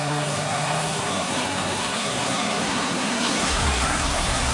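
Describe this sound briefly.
Drag-race cars, a Fox-body Mustang and a Camaro, running at the starting line with engine pitch wavering up and down as they stage.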